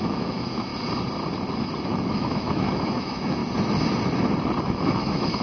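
A ferry underway at sea, heard from its bow rail: a steady low rush of wind on the microphone mixed with water running along the hull.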